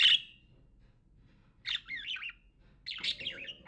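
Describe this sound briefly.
Budgerigar calling.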